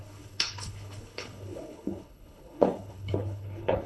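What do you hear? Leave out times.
Scattered light taps and clinks of steel kitchen utensils and a stuffed dough ball being handled on a counter, about seven sharp knocks spread irregularly, over a low hum.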